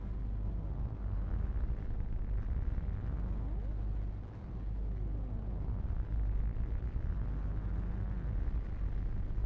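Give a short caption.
Lumanoise v4 noise instrument playing a dense, rumbling drone.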